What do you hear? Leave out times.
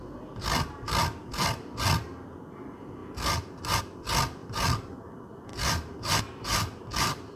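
Hard, frozen lime rind being grated on a hand grater.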